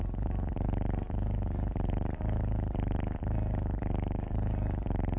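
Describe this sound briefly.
Tabby kitten purring loudly right at the microphone.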